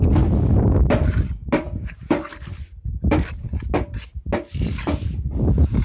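Steel mason's trowel scraping and patting cement mortar into a border along the edge of a concrete slab: a string of short scrapes and taps, some with a brief ringing note. A steady low rumble of wind on the microphone lies underneath.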